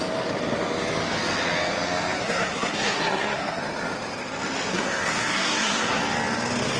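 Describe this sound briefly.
A long procession of Vespa and Lambretta scooters riding past one after another, their small engines buzzing and overlapping, with each machine's pitch rising and falling as it goes by.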